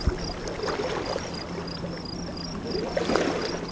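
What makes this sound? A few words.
water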